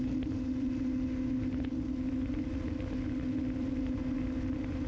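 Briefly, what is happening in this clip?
Brushless electric motor and propeller of an RMRC Strix Strato-Surfer FPV flying wing buzzing at a steady pitch in cruising flight, heard from the onboard camera. Wind rumbles on the microphone underneath.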